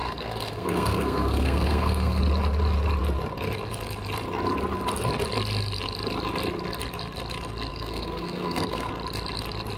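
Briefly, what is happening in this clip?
Small off-road vehicle engine running as it rides along a dirt trail, its level rising and falling through the ride.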